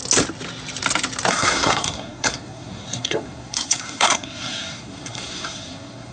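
Hard plastic pieces of a doll stand clicking and clattering as they are handled, with a short stretch of rustling; the sharpest click comes about four seconds in.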